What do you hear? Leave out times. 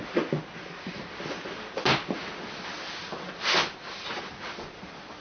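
Handling and rustling of parcel packaging as it is opened.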